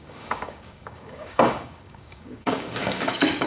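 Small steel parts and tools being handled on a wooden workbench: a few separate knocks, the sharpest about one and a half seconds in, then a short burst of metallic clinking and rattling with a bright ring near the end.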